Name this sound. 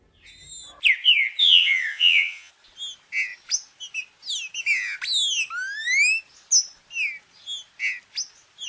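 saltator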